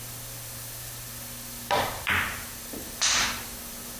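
A pool shot struck with heavy spin: the cue tip hits the cue ball about two seconds in, then sharp clicks of billiard balls colliding follow over about a second and a half, the last click the loudest.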